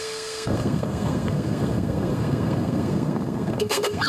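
A short burst of TV-static hiss with a steady beep under it, lasting well under a second, then steady wind rumble on an outdoor microphone.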